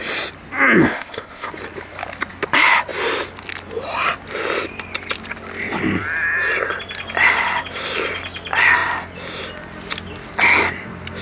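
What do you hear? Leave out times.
A person eating roasted duck eggs with loud mouth sounds: chewing, lip-smacking and short 'mm' noises coming in bursts. A steady high insect buzz, crickets or similar, runs underneath.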